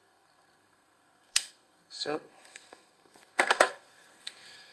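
Small flush cutters snipping through thin 0.45 mm wire: one sharp click about a second in.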